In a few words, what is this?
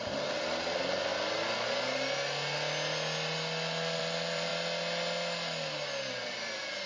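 car engine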